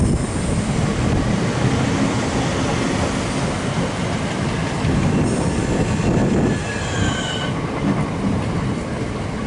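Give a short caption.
Class 465 Networker electric multiple unit running into the platform, with a steady rumble of wheels on rail and some rail clicks.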